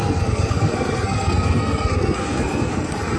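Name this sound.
motorcycle engine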